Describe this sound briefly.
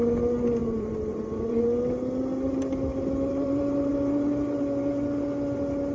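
A 7½-inch gauge ridable locomotive running along the track, moving a flatcar.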